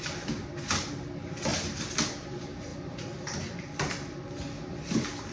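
Irregular light knocks and clicks, a second or so apart, over a faint, busy background.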